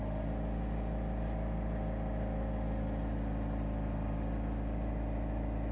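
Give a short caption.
Vintage tram heard from inside its saloon: a loud, steady mechanical hum over a low rumble.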